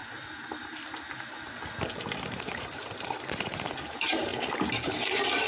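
Chicken simmering in a spiced yogurt gravy in a large metal pot: a steady bubbling with many small pops. From about four seconds in, a spoon stirs through the gravy and the sound gets louder.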